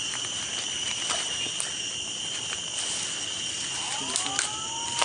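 A steady, high-pitched drone of insects, with footsteps and rustling through undergrowth as scattered clicks, heaviest near the end. A short rising whistle-like call comes about four and a half seconds in.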